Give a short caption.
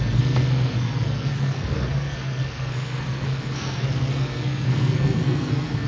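Steady low mechanical hum of self-serve car wash equipment, with a foam brush scrubbing a car's paint.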